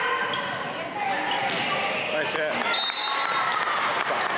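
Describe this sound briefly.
Youth volleyball rally in a gym: sharp slaps of the ball off forearms and hands, under girls' shouts and calls echoing in the hall.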